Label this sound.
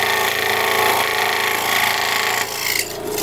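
scroll saw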